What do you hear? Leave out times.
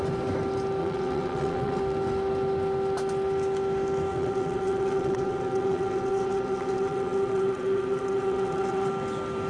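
Airbus A321 jet engines running steadily at taxi power, heard inside the cabin over the wing: a steady hum made of several held tones over a low rumble.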